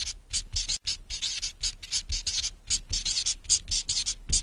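A pen scratching across paper in quick, uneven writing strokes, about five a second.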